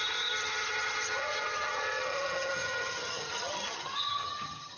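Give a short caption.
Spectators in a sports hall cheering and shouting together, with long held cries and a few short shrill notes.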